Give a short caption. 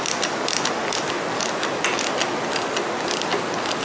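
Socket ratchet clicking in short strokes as bolts are run in on an engine.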